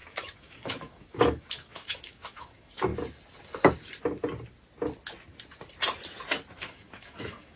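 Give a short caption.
Chewing and mouth sounds of eating pork leg.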